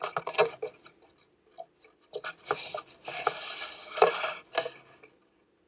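A metal fork clinking and scraping against a ceramic bowl while stirring and mashing moist dog food, in irregular bursts of taps and scrapes that stop near the end.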